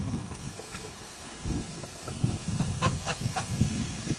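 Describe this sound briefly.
Strong wind gusting and rumbling on the microphone in surges.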